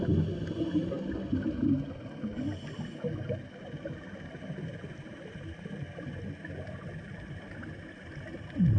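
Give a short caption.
Underwater, scuba regulator exhalations.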